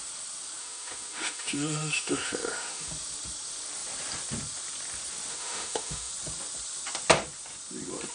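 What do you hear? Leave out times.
Handling noise at a wooden shooting rest as its support pin is raised and the rifle is settled onto it: a few sharp clicks and knocks.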